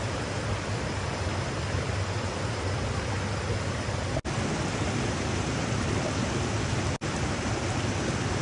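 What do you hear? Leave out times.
Rocky forest stream rushing over boulders and small cascades, a steady rush of water broken by three brief dropouts and louder in its last stretch.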